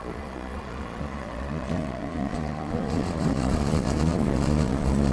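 Hong Kong double-deck tram heard on board while running along its street track: a steady rumble that grows louder about two and a half seconds in, with fast rattling and clicking from then on. About half a second in, a faint whine rises in pitch.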